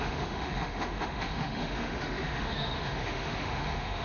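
Empty coal cars of a freight train rolling past close by: a steady, loud rumble of steel wheels on rail. A quick run of clacks comes about a second in.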